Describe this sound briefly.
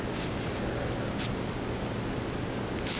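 Handling noise of an iPod touch in a fitted case on a wooden table.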